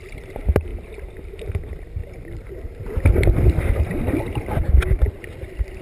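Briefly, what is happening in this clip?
Muffled underwater ambience of moving water heard through a camera's waterproof housing.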